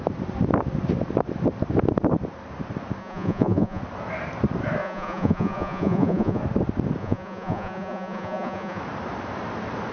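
Wind buffeting the microphone in irregular low rumbling gusts, with a few faint high whines about halfway through.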